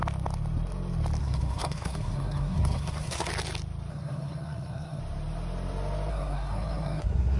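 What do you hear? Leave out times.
Car tyre crushing small objects (water balloons, a heap of candy-coated chocolates, candy bottles), played backwards: cracking and crunching over the car's low rumble.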